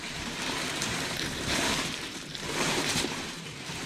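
Thin plastic packaging bag rustling and crinkling in swells as a jacket is pulled out of it.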